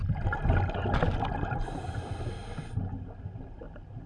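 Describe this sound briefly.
A scuba diver's regulator breathing underwater.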